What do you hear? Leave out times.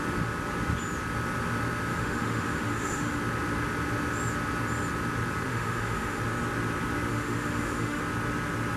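Juvenile red-bellied woodpecker calling for its parent.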